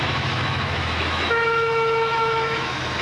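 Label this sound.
diesel locomotive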